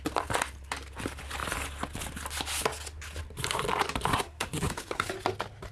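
Cardboard box and foam packing being handled as a boxed oscilloscope is pulled out by hand: irregular scraping, rustling and small knocks.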